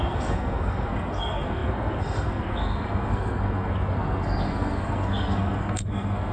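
Small birds chirping, short high notes repeated on and off, over a steady low rumble. A single sharp click about five and a half seconds in.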